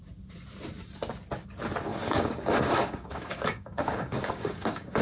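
Crinkling and rustling of cross-stitch fabric and its packaging being handled, in irregular crackles. They start about half a second in and are loudest near the end.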